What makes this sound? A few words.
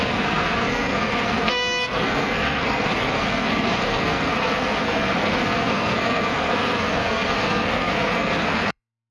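horn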